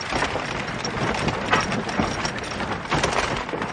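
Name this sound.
horse hooves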